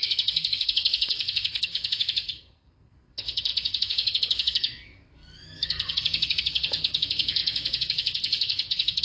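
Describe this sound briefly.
Caged prinia (ciblek sawah) singing in 'ngebren' style.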